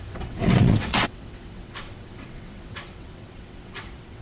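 A brief rush of noise and a sharp click about a second in, then faint ticking once a second, as from a clock.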